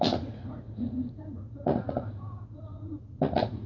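Plastic highlighter markers being flipped and landing on a hard board: three sharp clacks, roughly a second and a half apart, the last a quick double.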